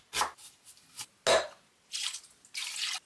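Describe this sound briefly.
A string of kitchen food-prep sounds.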